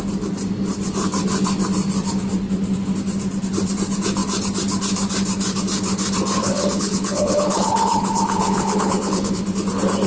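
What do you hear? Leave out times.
Apsara pencil shading on paper: soft, steady scratching and rubbing of graphite strokes, with a low steady hum underneath.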